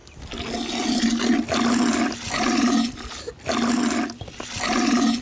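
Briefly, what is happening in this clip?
Water buffalo being milked by hand.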